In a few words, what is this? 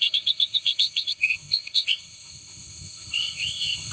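bulbul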